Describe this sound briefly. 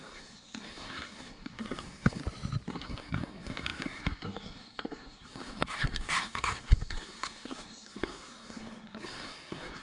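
Footsteps of a person walking on stone paving, a string of irregular scuffs and knocks close to the microphone.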